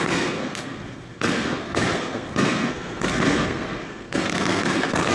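Aerial fireworks shells bursting overhead: a string of about seven loud bangs, roughly one every half-second to second, each trailing off in echo, with a run of quick crackles near the end.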